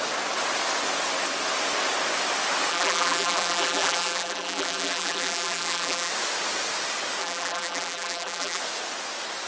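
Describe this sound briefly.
Heavy typhoon rain pouring onto a flooded road: a loud, steady hiss of rain on pavement and standing water, with vehicles splashing through the floodwater.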